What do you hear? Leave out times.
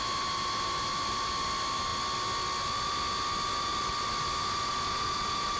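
Brushless motors and propellers of a 5-inch FPV drone whining at a steady high pitch over a loud hiss, heard from the drone's onboard camera.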